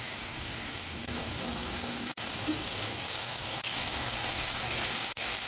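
Sweet potato croquettes deep-frying in a pot of hot oil: a steady sizzle with fine crackling, dropping out briefly a few times.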